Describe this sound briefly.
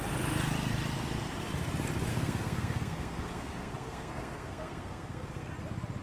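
Street traffic.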